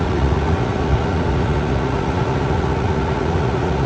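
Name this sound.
combine engine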